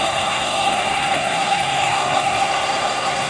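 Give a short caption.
Electric hand mixer running steadily, its twin beaters whipping a stiff white mixture in a bowl, with an even high motor whine.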